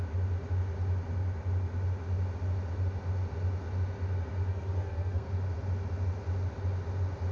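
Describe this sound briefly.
Idling diesel train engine at a standstill: a steady low drone with a constant tone above it, unchanging.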